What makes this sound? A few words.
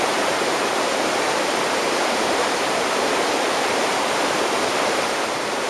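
running water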